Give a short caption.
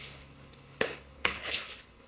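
Wet, sticky bread dough being mixed and worked by hand in a bowl: irregular squelches and soft smacks, with scattered short knocks against the bowl.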